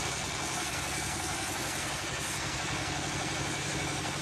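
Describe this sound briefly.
Band sawmill running with its blade cutting lengthwise through a log.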